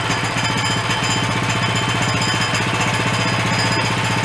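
Woodland HM122 sawmill's small gas engine running steadily at a constant speed, with a fast, even rattling beat and a steady hum underneath.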